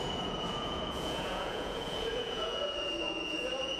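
R46 subway train pulling into the station, a steady high-pitched metallic squeal over the rumble of the cars on the rails.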